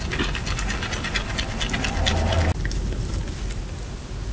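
Silicone spatula pressing and scraping wet Earl Grey tea leaves against a fine stainless-steel mesh sieve: a soft, crackly scraping that stops abruptly about two-thirds of the way through, followed by fainter scratching.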